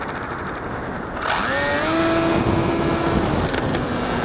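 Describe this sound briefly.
Onboard sound of an RC plane in flight.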